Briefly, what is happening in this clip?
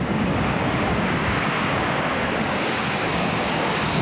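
Strong wind roaring steadily, a dense, unbroken rush of noise with no pitch to it.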